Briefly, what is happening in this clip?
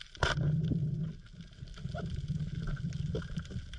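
Underwater on a reef, a constant faint crackle of small ticks.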